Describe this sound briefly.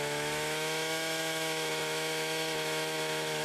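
Firesport portable fire pump engine running flat out, pumping water through the hose lines to the spraying nozzles.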